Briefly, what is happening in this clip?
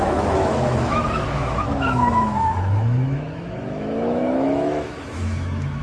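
Car engine revving up hard as the car pulls away.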